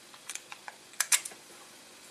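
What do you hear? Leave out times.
Gloved hands handling and pulling apart the taped foil pouch cells of a DJI Phantom 4 drone battery.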